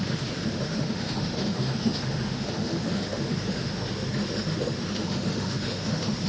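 Aquarium water running and splashing steadily, like a filter return trickling into the tank, with a steady low hum underneath and many small crackling drips.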